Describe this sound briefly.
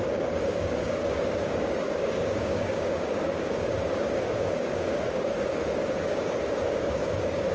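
Steady rain falling on corrugated metal roofing and a wet yard, an even, unbroken hiss.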